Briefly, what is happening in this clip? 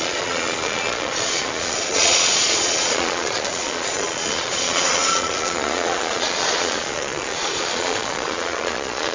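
Loaded coal hopper wagons rolling slowly along the track, a steady rumble of wheels on rail broken by short, scattered squeals and hisses from the wheels.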